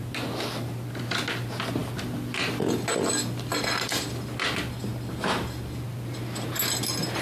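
Irregular clicks, scrapes and rustles as a French bulldog paws at a hard table top and grabs a plush toy off it. The noises come in quick clusters, loudest in the middle.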